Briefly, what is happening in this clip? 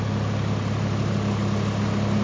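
An engine running steadily at constant speed, a loud, even low hum.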